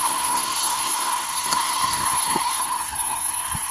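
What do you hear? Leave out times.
Propellers of a small toy quadcopter drone built as a Millennium Falcon, whining steadily in flight as it lifts off and hovers.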